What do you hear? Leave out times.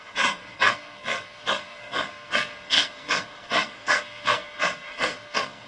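Narrow-gauge K-37 Mikado steam locomotive No. 497 starting its train from a stand.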